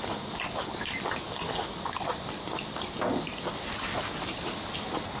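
Close-up mouth sounds of a person chewing raw fish sashimi: soft, wet clicks and smacks, with one louder click about three seconds in.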